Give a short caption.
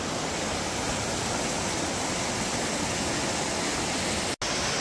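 Mountain creek rushing and cascading over boulders, a steady loud rush of water.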